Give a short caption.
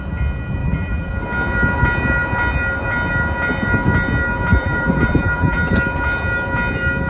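Railroad grade-crossing warning bell ringing steadily, over a low, uneven rumble.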